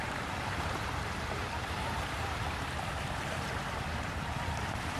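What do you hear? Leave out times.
Small waves washing steadily onto a sandy beach, an even wash of surf noise.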